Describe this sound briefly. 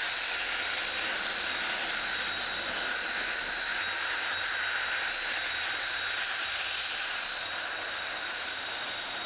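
Kawasaki T-4 jet trainers' turbofan engines running as the jets taxi on the ground: a steady, high-pitched whine over an even rushing engine noise.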